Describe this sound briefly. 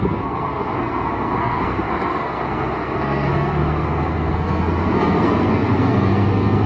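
Scania truck's diesel engine growing louder as the truck approaches and drives past close by.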